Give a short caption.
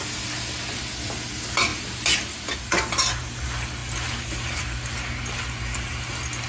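Shrimp sizzling in melted butter in a stainless steel pan, stirred with a metal spoon.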